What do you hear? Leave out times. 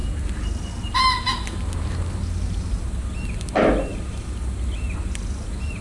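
Chickens clucking and calling now and then.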